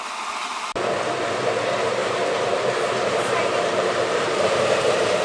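Steaks and onions sizzling on a hot flat-top griddle, a steady hiss; about a second in it cuts abruptly to a louder, fuller sizzle.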